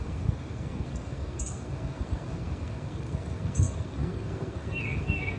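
Birds chirping: short high chirps about one and a half and three and a half seconds in, and two short falling notes near the end, over a steady low rumble.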